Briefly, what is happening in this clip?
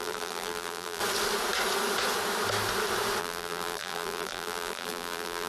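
Steady buzzing of a mass of honey bees from a freshly shaken-out package, swarming over the queen cage and hive frames, with light sharp taps scattered throughout.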